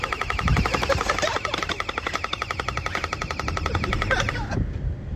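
Electric gel-ball splat gun firing a rapid full-auto burst, its motor whining under a fast train of pops; the burst stops about four and a half seconds in.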